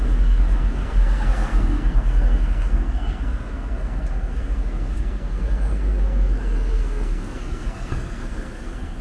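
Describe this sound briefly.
Street traffic.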